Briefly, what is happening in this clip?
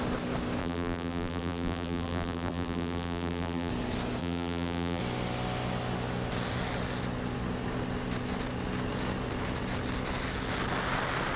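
Scooter engine of a GY6-powered Honda Ruckus running steadily at cruising speed, with wind rushing over the camera.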